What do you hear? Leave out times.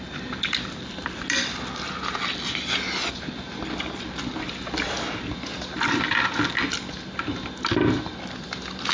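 Close-miked eating.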